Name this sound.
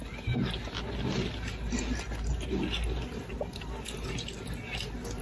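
eating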